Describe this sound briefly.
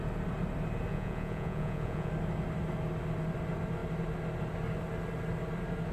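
Car engine running under way.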